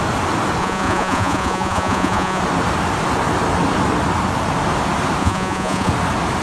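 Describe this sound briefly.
Steady highway traffic: the tyres and engines of many cars blend into one continuous rushing noise that never rises or falls.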